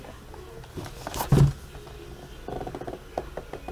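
A single dull thump about one and a half seconds in, a cardboard trading-card hobby box being set down on a table, followed by faint rustling and light taps of hands handling the box.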